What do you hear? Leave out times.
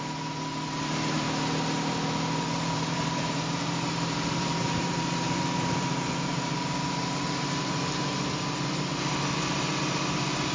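Bus heard from inside the cabin while driving at speed: a steady engine drone and road noise with a continuous high whine.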